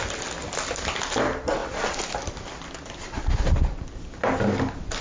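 Cardboard box flaps and the plastic bag around a paper manual rustling and crinkling as they are handled, with a dull thump about three and a half seconds in.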